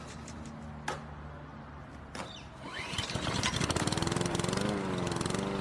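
A small engine starts about three seconds in and runs with a rapid, even putter, its pitch wavering slightly; before it, a low steady hum and a sharp click about a second in.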